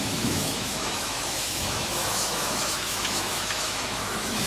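Steady hissing from cleaning equipment working in an escalator's step track, with a few faint clicks.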